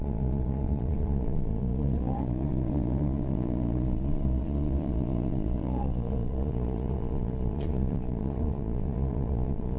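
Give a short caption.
Inside a 2014 MAN Lion's City CNG bus under way: the MAN E2876 natural-gas engine and ZF Ecolife automatic drivetrain running over a steady rumble.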